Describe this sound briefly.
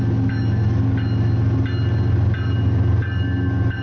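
Diesel-hauled train rolling past: a steady low engine rumble with wheels clicking over the rail joints in a regular rhythm, growing slowly louder.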